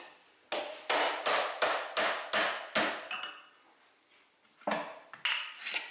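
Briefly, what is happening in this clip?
A hammer knocking on a heavy cast-iron lathe chuck to seat it on the spindle.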